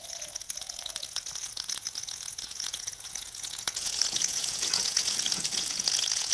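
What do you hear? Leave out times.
Fish patties shallow-frying in oil in an aluminium karahi.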